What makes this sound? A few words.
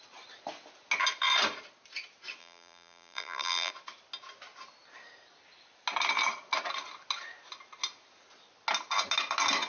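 bolts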